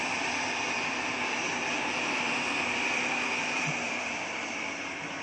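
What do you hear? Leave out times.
ILIFE A4S robot vacuum cleaner running on a hard wood floor: a steady whir of its motor and suction with a high hiss.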